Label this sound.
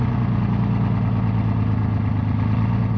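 tracked vehicle engine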